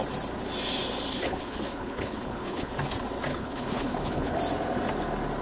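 Vehicle interior noise while driving on a sandy dirt track: a steady rumble of tyres and engine with scattered small knocks and rattles, heard from inside the cabin.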